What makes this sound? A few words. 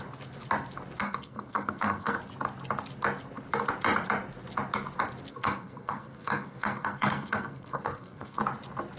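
spoon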